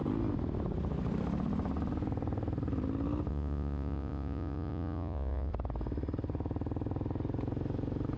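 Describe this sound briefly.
Yamaha Raptor 700R quad's single-cylinder four-stroke engine running under way.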